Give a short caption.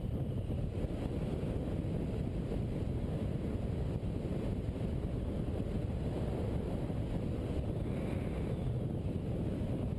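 Yamaha FZ1 motorcycle at cruising speed: a steady, loud, low rush of wind over the microphone, with the engine running underneath.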